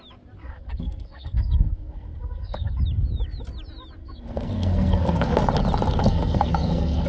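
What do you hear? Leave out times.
A rapid series of short falling bird chirps over a faint low rumble.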